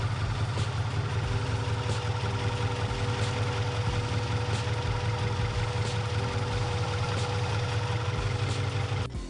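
Honda Integra four-cylinder engine idling steadily with the hood open, a low even rumble with a thin steady tone above it. It starts abruptly and stops shortly before the end.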